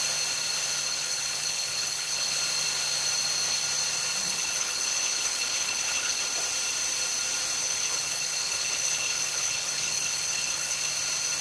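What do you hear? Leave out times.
Steady industrial machinery noise: a constant hiss with several high, steady whining tones.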